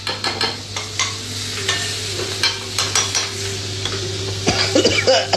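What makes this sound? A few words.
frying food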